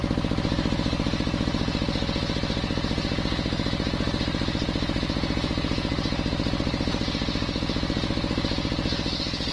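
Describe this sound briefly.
Belt-driven table circular saw ripping a log of waru wood: the drive engine runs steadily with a rhythmic knock, and the blade's higher cutting sound swells and eases several times as the log is pushed through.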